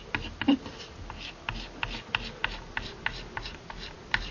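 Chalk scratching on a small chalkboard sign as a number is written and traced over, in short strokes about four a second.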